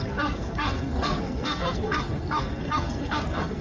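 Egyptian goose calling in a steady series of short calls, about two to three a second.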